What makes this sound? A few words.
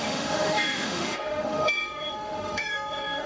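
steam whistle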